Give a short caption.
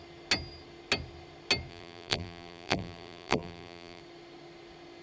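Wooden peg hammered into a log timber.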